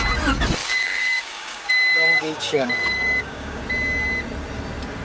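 Honda Prelude's dashboard warning chime beeping five times, evenly, about once a second, each beep about half a second long and all at the same pitch.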